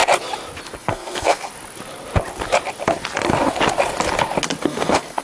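Footsteps of a person walking uphill on a loose gravel dirt track: irregular scuffing steps, roughly two a second.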